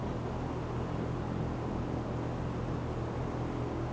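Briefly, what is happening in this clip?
Freightliner truck's diesel engine running with a steady, unchanging low drone.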